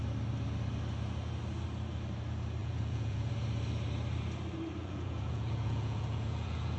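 Large diesel engines of a mining wheel loader and haul truck running, a steady low drone that dips briefly about four and a half seconds in.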